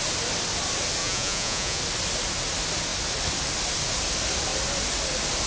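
Loud, steady rush of whitewater from the Eisbach river wave, a standing wave where the fast stream pours over a step in the riverbed.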